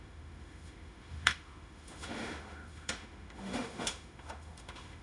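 A screwdriver working at a laser printer's plastic rear cover: a sharp click about one and a half seconds in, then two stretches of scraping with a few more clicks.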